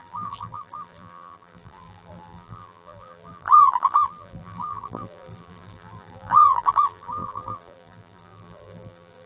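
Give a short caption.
Zebra dove (perkutut) singing.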